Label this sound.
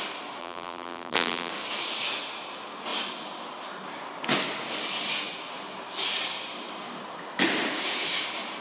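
sandbag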